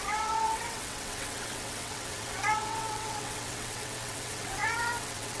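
Three short mewing animal cries, each rising then holding level, spaced about two seconds apart, over a steady low hum.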